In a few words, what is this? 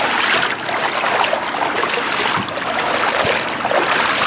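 wading footsteps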